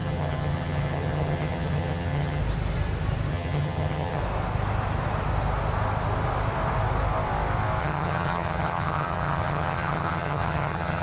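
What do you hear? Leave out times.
Steady high insect drone with a scattering of short rising chirps, over a constant low rumble.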